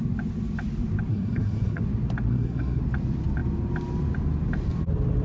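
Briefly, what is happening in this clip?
Car cabin noise while driving: a steady low engine and road rumble.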